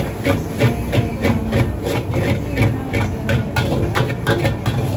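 Cleaver chopping on a thick wooden chopping block in a steady rhythm of about three strokes a second.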